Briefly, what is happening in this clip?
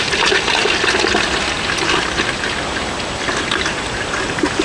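Soapy water poured from a plastic measuring jug into a narrow-necked plastic spray bottle.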